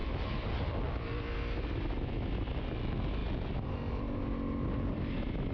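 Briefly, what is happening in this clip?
Motorcycle engine running hard at highway speed under heavy wind rush, its pitch climbing and dropping several times as the rider accelerates.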